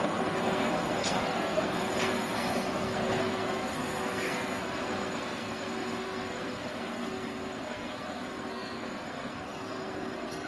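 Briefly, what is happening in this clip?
E531 series EMU cars hauled by an EF81 electric locomotive rolling past: a steady rumble of wheels on rail that slowly fades, with a low steady tone running through it.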